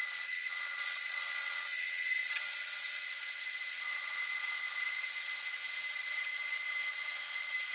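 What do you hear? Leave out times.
Electric heat gun running with a steady high-pitched whine and a hiss of blown air.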